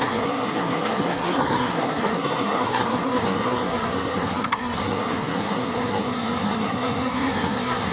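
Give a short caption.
Hyundai 220-9S crawler excavator's diesel engine running steadily under work, with scattered knocks and clacks of rocks being moved by the bucket.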